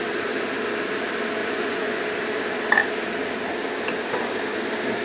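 Spice paste and liquid sizzling and bubbling steadily in a frying pan as coconut milk is scraped in from a wooden bowl with a wooden spatula. A small knock comes about three seconds in.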